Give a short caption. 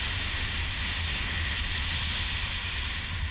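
Airflow rushing over the camera microphone during a speedflying flight under a miniwing: a steady windy hiss with a deep buffeting rumble.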